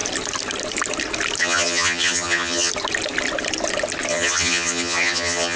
Saint-Cierge-la-Serre, France - Small stream
In an underground mine and just near the entrance, a small stream makes a soft sound.
23 April 2016, ~13:00